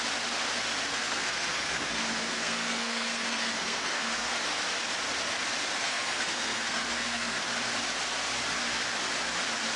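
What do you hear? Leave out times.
Milking parlor's automatic line wash running: a loud, steady rush of water and air through the milking units and lines, with a faint hum underneath.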